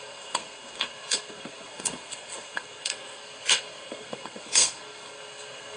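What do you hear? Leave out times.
Irregular small plastic clicks and taps from hands working on a VW instrument cluster's circuit board, fitting twist-base LED bulbs into their sockets.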